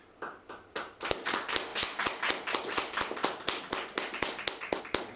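Audience applauding: a few claps about half a second in, then a quick, steady run of hand claps from about a second in that stops just before the end.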